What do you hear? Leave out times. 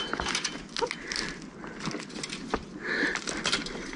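Footsteps in deep snow: a string of irregular crunches and knocks.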